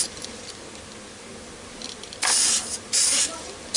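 Hot soldering iron tip sizzling as it is pressed into flux: a brief hiss at the start, then three more short sizzles in the second half, the first beginning with a sharp tick.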